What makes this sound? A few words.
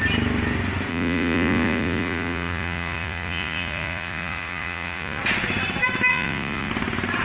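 motorcycle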